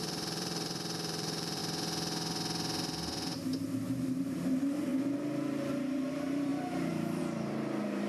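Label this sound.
V8 engine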